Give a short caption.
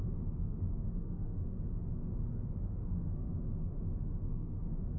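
Steady low rumble of a car on the move: road, engine and wind noise, with no clear events.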